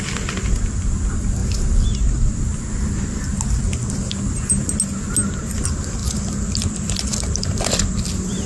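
Handling noise while a snakehead is unhooked: a scatter of light clicks and rattles as the spinner lure's hooks and blade are worked free of the fish's mouth, thickest in the second half, over a steady low rumble.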